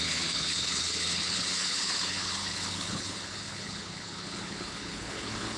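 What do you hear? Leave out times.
Engine and road noise heard inside a moving bus, a steady drone that rises and falls with the engine.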